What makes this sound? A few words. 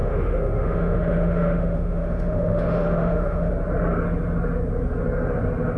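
rumble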